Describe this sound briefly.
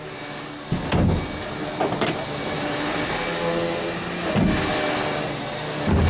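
Upright vacuum cleaner running with a steady motor hum, its head knocking sharply against a wooden door several times.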